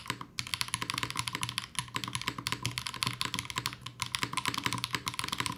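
Fast, continuous typing on a Class 0413 custom mechanical keyboard fitted with HMX Jammy switches, a plate with plate foam and GMK keycaps, the board sitting directly on a bare desk with no desk pad. The keystrokes run together into a dense, deep clatter, with brief lulls about half a second in and at about two seconds.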